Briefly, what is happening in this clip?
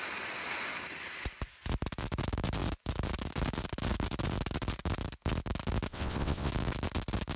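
Pig Bank Fountain firework going off.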